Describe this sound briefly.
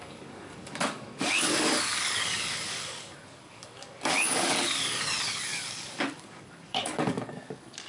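Corded electric drill backing screws out of a TIG 200 welder's sheet-metal cover in short runs: the motor whine climbs as the trigger is pulled and slides down as it coasts to a stop.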